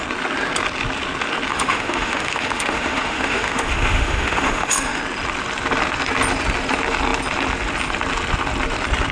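Mountain bike tyres crunching over a gravel dirt road, with small clicks and rattles from the bike as it rolls. A deeper rumble joins about three and a half seconds in.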